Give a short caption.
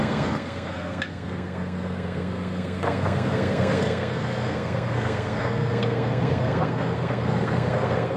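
Cat 336F excavator's diesel engine running steadily under load while its demolition attachment works a pile of broken concrete, with scattered knocks and scrapes from the rubble.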